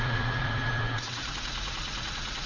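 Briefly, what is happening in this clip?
Teletype Model 33 ASR running, its mechanism cycling with a loud, fast mechanical clatter over the hum of its motor.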